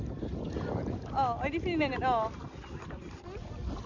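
Steady low wind noise on the microphone mixed with water noise from a tandem kayak being paddled. A voice gives one drawn-out cry with a wavering pitch about halfway through.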